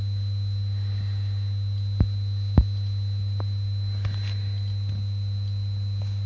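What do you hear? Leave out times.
Steady electrical hum from running mains-powered Soviet lab equipment (a bench power supply and a C1-72 oscilloscope), with a faint high whine above it. A few short sharp clicks cut through.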